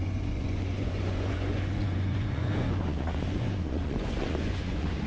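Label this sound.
outboard motor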